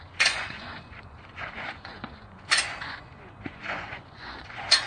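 Rapier blades clashing three times, each a sharp strike with a faint metallic ring, with shuffling footsteps on the dirt path in between.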